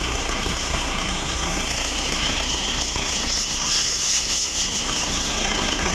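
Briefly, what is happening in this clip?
Tractor engine idling steadily.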